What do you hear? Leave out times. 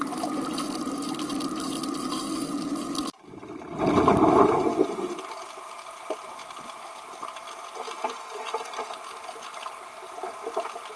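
Underwater sound in a swimming pool, heard through a submerged camera.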